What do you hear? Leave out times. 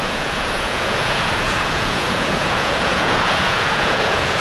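Japan Airlines Boeing 787-8's GEnx jet engines on the runway roll, apparently in reverse thrust after landing.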